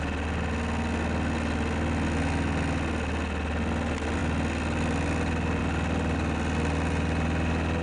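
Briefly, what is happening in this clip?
Boat engine running steadily at a constant speed, a low even drone, with a few faint clicks.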